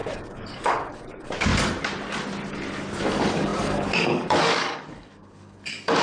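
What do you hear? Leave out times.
A door being opened, with several sharp knocks and thumps.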